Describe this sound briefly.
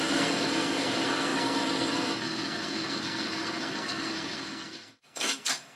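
Boxford metal lathe running with a turning tool cutting the spinning workpiece, taking a light cut of a few thou.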